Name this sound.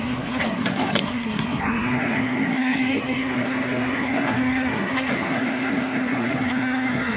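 backhoe loader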